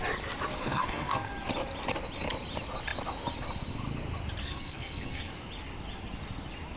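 Insects trilling steadily at a high pitch, with scattered light taps and clicks and one sharper knock about half a second in.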